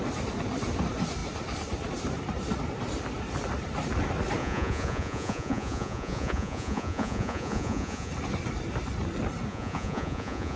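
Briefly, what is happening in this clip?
Heritage steam-hauled train heard from a carriage window: wheels running over the rails with a steady clickety-clack.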